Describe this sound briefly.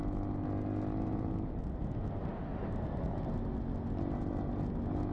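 Dirt bike engine running under way at speed, with a heavy low rumble beneath the engine note. The note holds fairly steady, with several brief dips where the throttle eases and reopens.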